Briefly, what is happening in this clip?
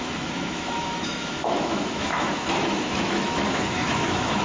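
Cat excavator's diesel engine running steadily.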